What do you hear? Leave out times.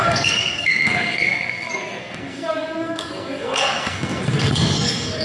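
Game sound from an indoor basketball court: a basketball bouncing on the hardwood floor in short sharp knocks among indistinct players' voices, in the echo of a large gym.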